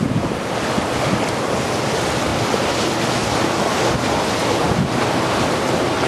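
Wind buffeting the microphone over the wash of sea waves against a rock breakwater: a steady rushing noise, with a couple of stronger gusts at the start.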